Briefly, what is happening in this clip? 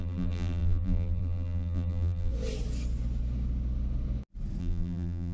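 Car engine and road noise heard from inside the cabin, a steady low rumble while driving.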